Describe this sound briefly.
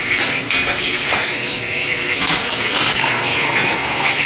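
Flood coolant splashing and trickling into a plastic bucket on a CNC mill table: a steady watery hiss with scattered sharp knocks.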